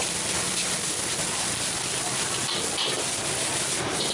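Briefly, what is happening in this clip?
Fried rice sizzling steadily in a steel wok as it is stir-fried, with a metal spatula now and then scraping against the wok.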